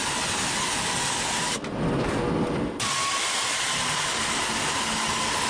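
Air-powered sheet metal shear cutting 1 mm steel sheet: a steady hiss with a faint whine. It stops for about a second around one and a half seconds in, then runs again.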